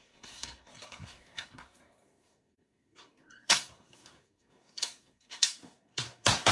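Paper trimmer cutting cardstock: a scratchy rasp as the blade is slid along the track over the first couple of seconds, then several sharp plastic clacks and knocks as the trimmer is handled and moved off the desk, the loudest nearly four seconds in and a quick cluster near the end.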